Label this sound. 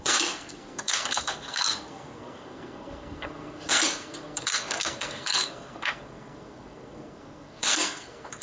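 air rifle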